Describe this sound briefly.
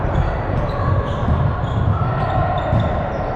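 Volleyballs thudding on a hard gym floor again and again at an irregular pace, over a steady murmur of voices and short high squeaks.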